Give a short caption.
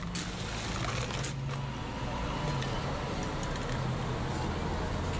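Steady street traffic noise with a vehicle engine running at idle, its low hum wavering in pitch, and a few light clicks.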